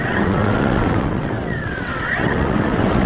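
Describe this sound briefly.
Electric motor and propeller of an E-Flite Timber RC plane taxiing on grass, throttled up and down in about four bursts. The motor's whine falls and rises in pitch with each burst, and propeller wash rushes over the belly-mounted camera's microphone.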